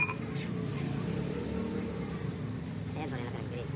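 Men's voices talking in the background, with one short metallic clink a fraction of a second in as a metal ring is handled on a steel shaft.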